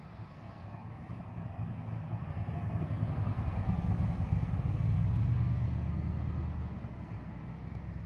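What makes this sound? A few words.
car engine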